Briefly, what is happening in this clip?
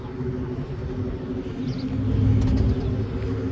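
A door latch clicks as a door opens onto the outdoors.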